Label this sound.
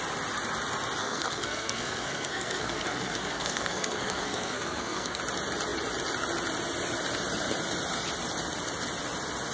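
model train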